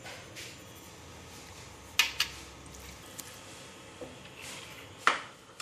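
A bowl of raw chicken pieces being handled while the chicken is mixed with salt by hand. Two quick clinks come about two seconds in and a louder knock near the end, with soft handling noise in between.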